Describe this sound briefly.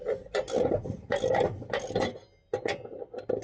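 Hand tool scraping and clicking on metal in rapid strokes, in runs broken by a few short pauses: work on a worn blade bolt and nut of a zero-turn mower's cutting deck.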